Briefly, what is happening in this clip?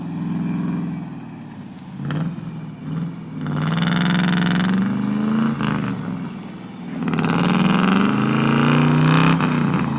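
Land Rover Defender 130's V8 engine revving again and again as the truck is driven through mud, its pitch rising and falling with each burst of throttle.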